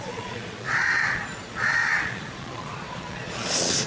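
A bird calling outside twice, two short rough calls about a second apart. Near the end comes a brief clatter as a steel lid is set onto the pan.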